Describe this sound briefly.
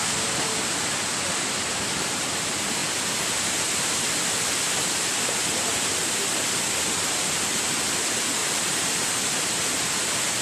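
Waterfall: a steady rush of falling water, an even hiss with no breaks.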